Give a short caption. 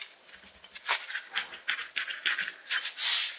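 Rusty steel wrench being handled.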